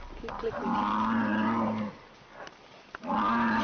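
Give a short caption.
Buffalo bellowing in four long, held calls as a tiger kills one of the herd.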